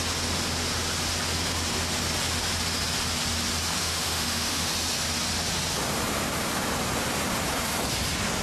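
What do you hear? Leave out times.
Steady rushing of running water, with a low hum underneath.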